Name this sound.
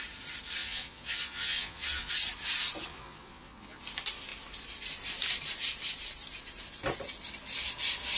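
scrubbing brush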